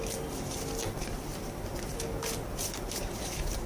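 A deck of oracle cards being shuffled by hand: soft card rustles and scattered light clicks, with one sharper click right at the start.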